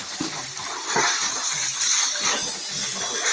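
Muddy water and wet mud splashing and splattering as they are poured out of a metal pail into a dug pit, in several short splashes.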